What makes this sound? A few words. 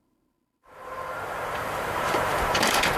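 door latch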